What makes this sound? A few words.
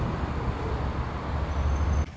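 traffic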